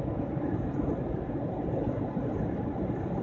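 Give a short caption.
Steady road noise of a car driving along a highway, heard from inside the cabin: a low, even rumble with no breaks.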